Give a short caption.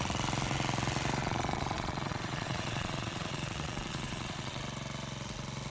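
Four-stroke petrol engine of a large-scale F.planning RC car running with a fast, chattering beat.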